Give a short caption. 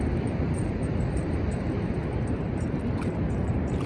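Steady rush of ocean surf mixed with wind buffeting the microphone, with a few faint light clicks.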